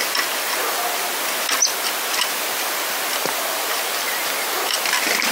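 Chickadee giving a few faint, very short high chip notes, one right at the start, one about one and a half seconds in and one near the end, among scattered light clicks and taps.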